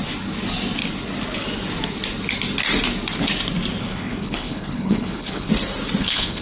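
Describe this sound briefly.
Foil-and-plastic pouch of a pregnancy test strip crinkling as it is torn open and handled.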